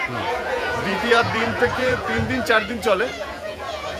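A man talking, with other people chattering in the background.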